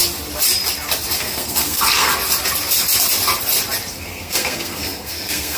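A cockatoo flapping and clambering in its metal cage: sharp clacks and knocks against the bars, with a short noisy flurry about one and a half seconds in.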